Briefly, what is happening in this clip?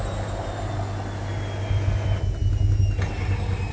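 Whirlpool FL 5065 front-loading washing machine running its drum.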